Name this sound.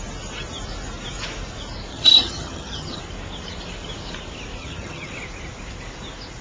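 outdoor ambience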